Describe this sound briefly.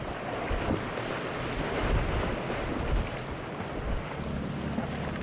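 Motorboat running through rough, choppy water, with waves, spray and wind buffeting the microphone, and several sharp thumps.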